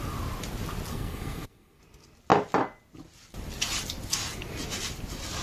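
Silicone spatula scraping honey from a small bowl and then stirring it through thick poppy-seed paste in a saucepan: soft scraping and rubbing strokes. A brief louder sound comes about two and a half seconds in, during a near-silent gap.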